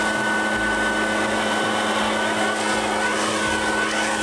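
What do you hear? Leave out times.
Echo PB-580T backpack leaf blower's two-stroke engine running at high throttle, with the rush of air from the nozzle.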